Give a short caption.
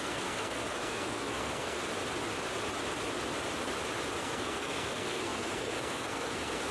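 Mountain waterfall cascading over rock ledges into a pool: a steady, unbroken rush of falling water.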